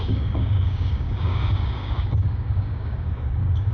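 A balloon being blown up by mouth: breaths puffed into it, over a steady low hum. A single sharp tap comes just past halfway.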